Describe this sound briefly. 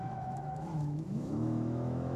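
Supercharged 6.2-litre HEMI V8 of a Dodge Charger SRT Hellcat revving hard and accelerating, its pitch climbing and dropping again and again through gear changes. There are several loud swells in the engine noise along the way.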